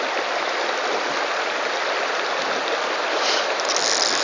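Steady rushing of river water flowing over a shallow, rocky bed. Near the end a brighter hiss joins in and the sound gets a little louder.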